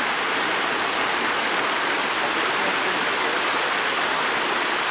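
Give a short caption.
Shallow stream rushing steadily over a low step of rocks, white water splashing.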